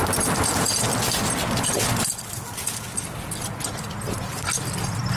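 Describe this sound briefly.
A Border Collie–Labrador mix digging after a mole: its front paws scratch and scrape at loose dirt in quick, uneven strokes.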